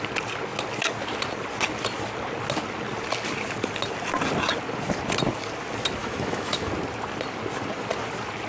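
Pickaxe striking stony earth and rock while digging out a whetstone stone: a string of sharp, irregular knocks, roughly two a second.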